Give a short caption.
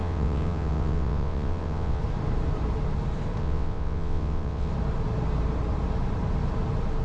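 City transit bus heard from inside while under way: a steady engine and drivetrain hum over a low road rumble, with a few short hisses.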